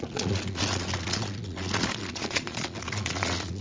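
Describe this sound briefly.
Plastic instant-noodle packet crinkling and rustling as it is cut with scissors and pulled open by hand, with a steady low hum underneath.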